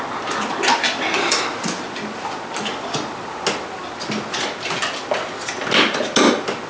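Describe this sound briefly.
Light, scattered clicks and taps of small tiles and cards being moved and placed on a letter-tile tray and a whiteboard.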